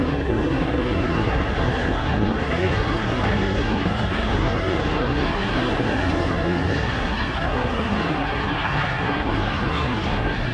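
Dirt bike engine running, its pitch rising and falling as the throttle is opened and closed, over a constant rushing noise.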